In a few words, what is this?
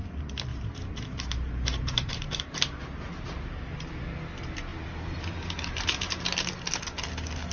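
paper packet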